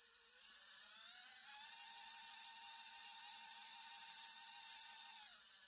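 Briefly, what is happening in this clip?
Team Brood Riot S 2000kv sensorless brushless outrunner, run on AM32 firmware through a Wraith32 35A ESC, spinning the crawler's belt drive and wheels in the air on a 3S test.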